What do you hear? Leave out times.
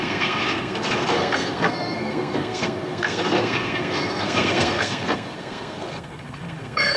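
Irregular mechanical clattering for most of the time.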